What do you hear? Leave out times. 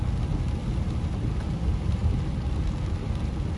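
Steady road noise inside a moving car on wet pavement: a low engine and tyre rumble with air rushing in through a partly open window.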